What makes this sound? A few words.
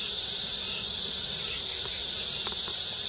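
insects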